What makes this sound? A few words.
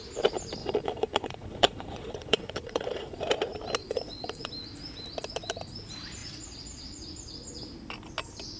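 moka pot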